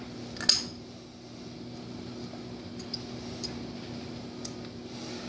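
Small metal aircraft parts clinking in the hands as a piece is worked loose: one sharp clink about a second in, then a few lighter clicks. A low steady hum runs underneath.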